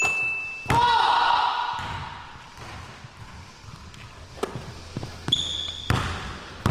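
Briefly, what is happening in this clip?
A basketball dribbled on a hardwood court, bouncing over and over, with rubber-soled sneakers giving short high squeaks as the players cut and change direction. It echoes in a large indoor gym.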